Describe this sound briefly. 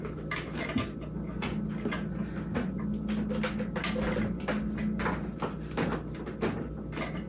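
Pliers and hand tools clicking and scraping on the metal front fork of a Ninebot Max electric scooter as a nut is turned: light, irregular clicks, with a faint steady hum underneath.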